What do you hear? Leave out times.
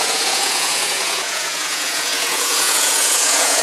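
N gauge model train running on the layout's track, a steady rushing mechanical noise from its small motor and wheels.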